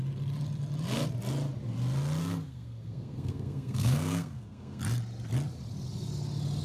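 Tube-frame off-road buggy's engine revving hard under throttle, its pitch climbing and dropping again several times as it is driven across a dirt course. Several short noisy bursts break in over the engine during the first half.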